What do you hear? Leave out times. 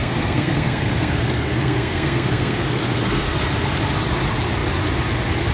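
Heavy rain pouring steadily onto a flooded street, mixed with cars and trucks driving through the standing water.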